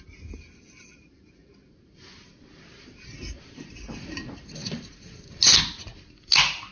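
A 0.5-litre aluminium can of Platan Desítka beer being opened: fingers fiddling at the pull tab, then a sharp crack of the tab with a brief hiss about five and a half seconds in, a second loud snap a second later, and a small click near the end.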